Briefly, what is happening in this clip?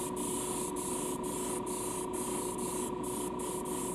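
Airbrush hissing as it sprays paint onto a small diecast car body.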